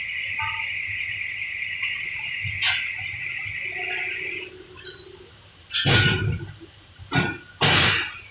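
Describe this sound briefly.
Crane chain and coiled rebar being rigged on a flatbed truck: a series of sudden metal clanks.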